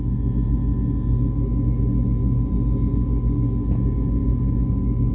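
A steady low droning hum with a faint high steady tone over it, unchanging throughout.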